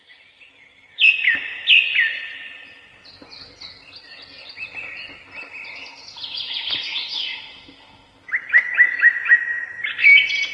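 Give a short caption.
Songbirds singing.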